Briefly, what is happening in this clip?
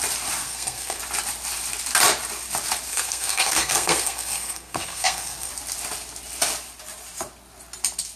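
Irregular packaging handling noise: packing tape slit with a small knife, cardboard flaps opened, and bubble wrap crinkling as it is pulled off a 3D printer's print sheet, with scattered light knocks and clatter.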